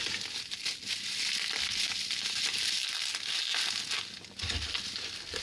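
Plastic bubble wrap crinkling and crackling irregularly as hands rummage through a packed box and unwrap a vacuum tube, with packing peanuts rustling against cardboard.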